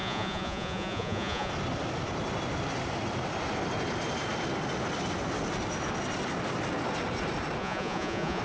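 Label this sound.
jet engine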